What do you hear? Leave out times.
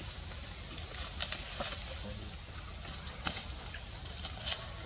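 A steady, high-pitched chorus of insects trilling without a break, with scattered faint clicks.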